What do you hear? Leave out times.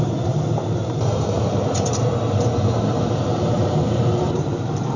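Steady loud mechanical roar with a low hum, under a murmur of voices.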